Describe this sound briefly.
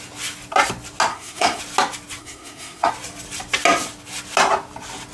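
Metal cake pan knocking and scraping on the table while butter is rubbed around its inside: a string of irregular sharp taps.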